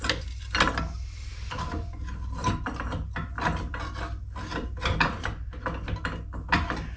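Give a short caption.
Brake pads being pried up and slid off their adjuster hardware: irregular metal scrapes, clicks and clanks, over a steady low hum.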